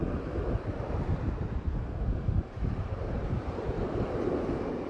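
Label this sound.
ocean waves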